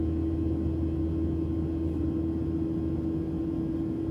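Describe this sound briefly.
Cabin noise of a Boeing 737-700 in climb, heard from inside the cabin beside the engine: its CFM56-7B engines running steadily, with a strong steady droning tone over a low rumble and an airflow hiss.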